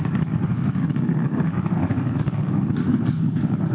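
Falcon 9 first stage's single Merlin 1D centre engine firing on its landing burn in the last seconds before touchdown: a steady low rumble with faint crackles in the second half.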